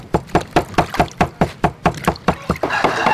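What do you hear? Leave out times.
Cleaver mincing chili and garlic on a wooden cutting board.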